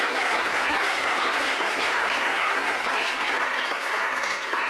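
Audience applauding a finished talk: a steady, dense clapping from a room full of people.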